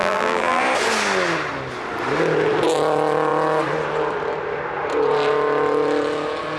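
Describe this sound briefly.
Subaru Impreza competition cars' flat-four engines running and being revved.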